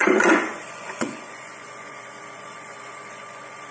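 A short clattering bump of a hollow 3D-printed PLA figure being set down and handled on the 3D printer's bed, followed by a single light click about a second in, over a steady electrical hum.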